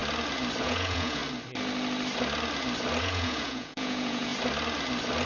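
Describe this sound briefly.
Toyota VVT-i 16-valve four-cylinder engine running and being revved, with a brief rise in the engine note in each of about four repeats of the same short stretch. It is meant to carry an intermittent small hammering knock, which the owner estimates comes from worn connecting rod or crankshaft bearings.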